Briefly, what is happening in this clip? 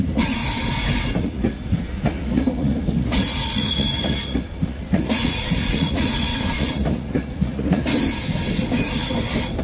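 LNER InterCity 225 train of Mark 4 coaches, propelled by Class 91 electric locomotive 91114, rolling past with a steady low rumble.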